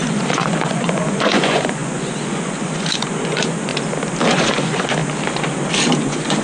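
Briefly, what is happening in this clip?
Irregular clicks, rustles and crackles of a tree climber's rope and metal climbing hardware being handled and shifted among twigs and leaves, with a few sharper clicks scattered throughout.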